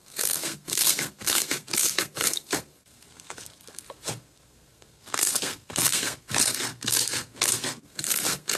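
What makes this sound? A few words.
slime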